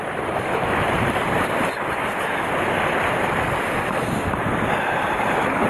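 Sea swell washing and splashing over the rocks at the water's edge, a steady rush of surf that holds level throughout, with wind on the microphone.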